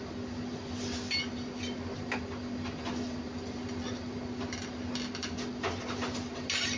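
Kadhai of oil heating on a gas stove: faint scattered ticks and light crackles over a low steady hum, with two sharper clicks near the end.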